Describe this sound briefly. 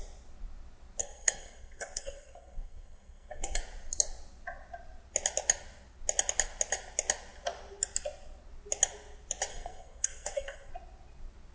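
Computer mouse buttons clicking repeatedly at an irregular pace, often in quick pairs and short runs.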